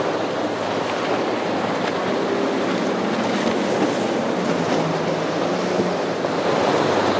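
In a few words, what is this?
waves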